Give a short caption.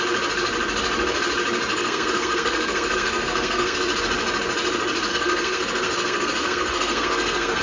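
Home-movie film projector running, a steady mechanical whir that does not change.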